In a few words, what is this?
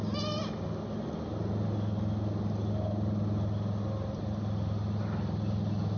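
goat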